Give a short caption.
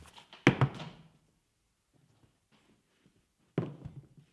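Lace-up leather boots knocking on wooden floorboards: a few separate thuds.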